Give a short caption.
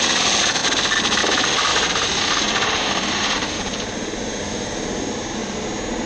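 Model turbine jet landing on an asphalt runway with a failed right main gear.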